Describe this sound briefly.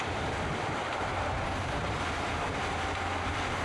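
Shantui crawler bulldozer's diesel engine working hard with steady track clatter, the tracks squealing at times with a wavering pitch.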